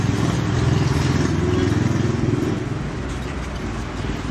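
A motor vehicle engine running with a low, steady hum, growing fainter about three seconds in.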